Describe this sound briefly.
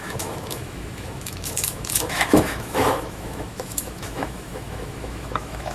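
Small resin figurines and a bottle-brush tree being handled and set down on the top of a paper mache box.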